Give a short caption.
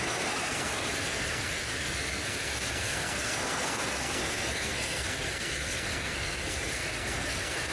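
Small waves of shallow sea surf washing in and breaking.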